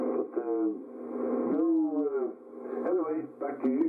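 A distant station's voice received on upper sideband in the 11 m band through a Yaesu FT-450D transceiver's speaker: narrow, thin-sounding speech in short bursts with stretches of band noise between them.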